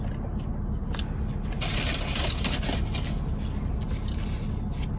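Close-up eating sounds while food is chewed, with a burst of crackling noise about two seconds in and scattered small clicks, over a steady low hum.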